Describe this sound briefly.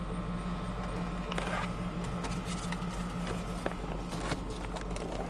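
2005 Cadillac Escalade's V8 idling with the constant whine of its air conditioner, heard from inside the cabin.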